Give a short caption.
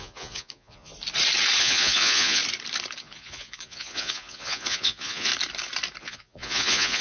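Plastic packaging crinkling and rustling as it is handled, in irregular bursts with short quiet gaps.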